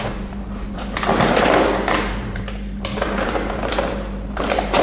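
Foil-lined plastic snack bag being pulled open and crinkled: two bouts of faint crinkling rustle, one starting about a second in and another near the end.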